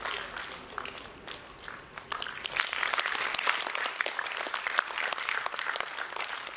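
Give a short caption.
Audience applauding.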